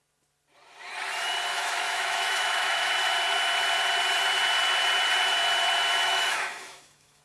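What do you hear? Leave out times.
Kobalt 24V cordless stick vacuum running in turbo mode.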